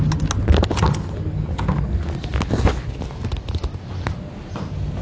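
Footsteps and handling noise on a hand-held phone's microphone: scattered clicks, knocks and rustles, the sharpest knock about two and a half seconds in.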